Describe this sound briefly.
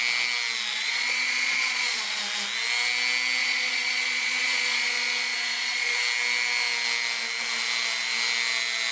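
Dremel rotary tool spinning a small wire brush against the corroded steel tang of an old screwdriver, scrubbing off rust.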